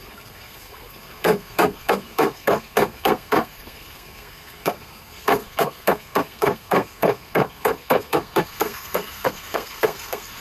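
A kitchen knife chopping on a cutting board in quick, even strokes, about three to four a second. The strokes come in two runs with a single stroke between them, and the last strokes are fainter.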